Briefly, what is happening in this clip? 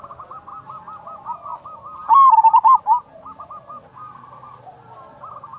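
Zebra dove (perkutut) singing.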